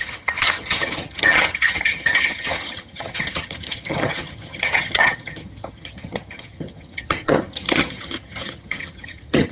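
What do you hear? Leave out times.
Blocks of gym chalk being crushed and crumbled by hand, with chunks and powder falling into a bowl of broken chalk. The sound is a run of irregular crunches and crackles.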